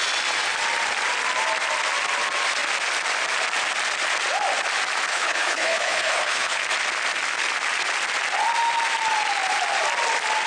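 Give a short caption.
Large theatre audience applauding steadily, with a few scattered whoops that rise and fall in pitch.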